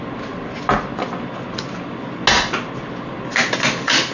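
A deck of tarot cards being handled and shuffled by hand: a light tap about a second in, a sharper slap of cards about halfway through, then a quick run of card snaps near the end as the deck is shuffled.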